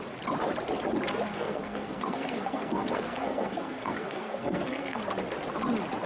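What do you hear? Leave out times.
Indistinct voices talking over a steady low hum, with scattered clicks and knocks.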